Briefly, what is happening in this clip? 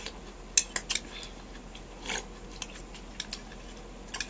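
A metal spoon clicking now and then against a stainless steel bowl, with chewing of soup and vegetables in between, over a steady low hum.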